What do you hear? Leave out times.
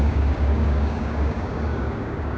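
Road traffic and engine rumble.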